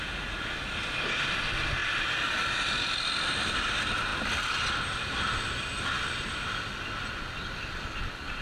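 Street noise heard from a moving bicycle: steady road and mechanical noise with a few faint steady whining tones, swelling louder from about one to five seconds in as a red box truck is alongside.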